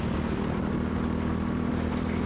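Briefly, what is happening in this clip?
Racing kart engine running hard under way. Its pitch climbs and falls again and again as the kart speeds up and slows.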